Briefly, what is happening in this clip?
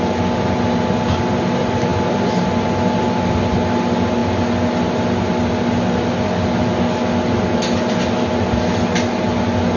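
Steady machine hum, like a fan or air conditioner running.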